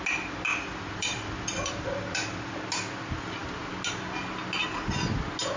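Thin metal rod tapping a stainless steel sauce bowl: about a dozen light taps at uneven intervals, each with a short, bright metallic ring.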